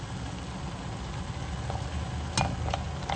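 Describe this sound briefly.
Pot of water at a rolling boil, bubbling steadily.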